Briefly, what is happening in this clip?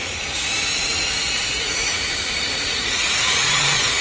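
Corded electric drill starting up and running with a steady high whine, its bit pressed against hardwood.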